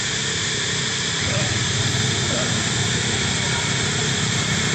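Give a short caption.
Steady high-pitched hiss of an insect chorus in the forest.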